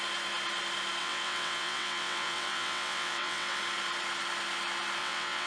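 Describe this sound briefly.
POPULO 12-volt cordless drain auger running at a steady speed, spinning its snake cable down into a toilet drain with an even whine.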